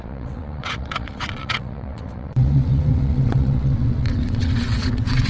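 Tumbled stones clicking and scraping against a perforated metal sieve tray as they are handled. From about two and a half seconds in, a steady low hum comes in suddenly and is the loudest sound, with more stone clicks over it.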